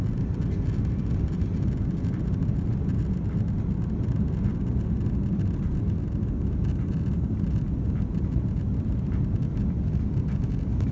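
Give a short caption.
Jet airliner cabin noise during the takeoff roll and liftoff: a loud, steady low rumble of the engines at takeoff power and the wheels on the runway, heard from inside the cabin.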